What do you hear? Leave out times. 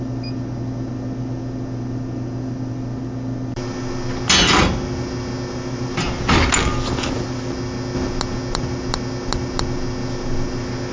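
Vending machine in use: a steady low electrical hum with scattered button clicks and a few faint high beeps.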